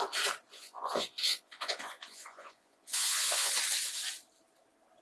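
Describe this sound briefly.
Cardboard gift box being opened and the white wrapping crinkled and pulled off a ceramic bowl.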